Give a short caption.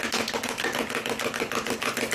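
An egg knocked sharply a few times against the rim of a small bowl to crack it.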